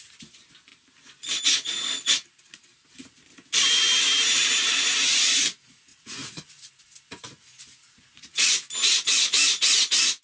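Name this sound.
drill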